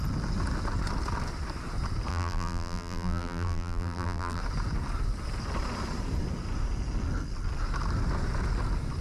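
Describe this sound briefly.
Wind rushing over the microphone of a mountain bike riding fast down a dirt trail, with rolling tyre noise and scattered rattles and clicks from the bike.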